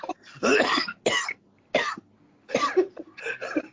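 A man coughing repeatedly, about six short coughs in a row.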